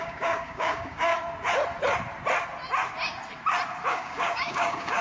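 Dog barking repeatedly in an even rhythm, about two to three sharp barks a second.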